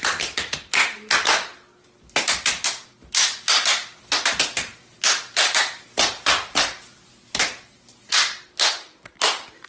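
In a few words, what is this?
hand slaps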